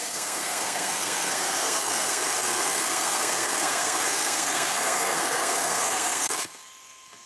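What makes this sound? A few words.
welding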